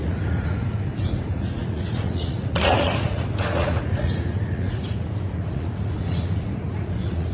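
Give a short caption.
Birds chirping in short, high calls scattered through, over a steady low hum.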